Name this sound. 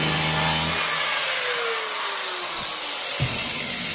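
angle grinder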